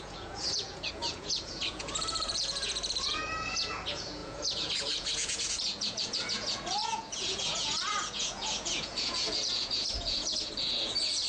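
Baya weavers chirping and chattering: a dense, fast run of high chirps, with a few lower sliding calls around the middle.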